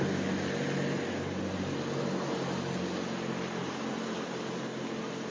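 Sea surf breaking and washing around rocks: a steady rushing noise, with a low hum of held tones underneath.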